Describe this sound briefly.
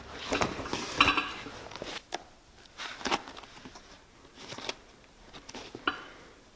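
A thin metal pick scraping and prying at the worn sole and welt of a leather cowboy boot as old stitching and material are picked out: irregular scrapes, clicks and small metallic taps.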